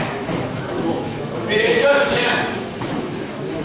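Voices calling out in a large, echoing sports hall during a full-contact Sanda bout, with a few faint thuds of strikes landing.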